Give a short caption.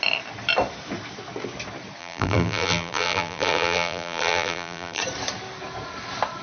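A metal spoon stirring chopped raw apple pieces in a kadhai, with scraping strokes and clinks of metal against the pan.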